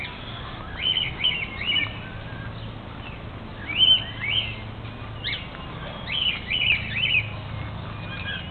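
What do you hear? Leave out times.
Small birds chirping.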